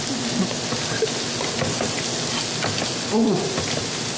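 Plastic rice paddle scooping and fluffing cooked rice in an electric rice cooker's inner pot, with a few light clicks of the paddle, over a steady hiss; a man grunts briefly about three seconds in.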